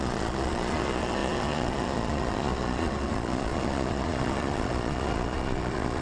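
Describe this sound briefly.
Onboard sound of a Honda Cadet kart's small single-cylinder four-stroke engine at racing speed. The revs climb on the straights and drop into the corners several times over, with a steady rush of noise underneath.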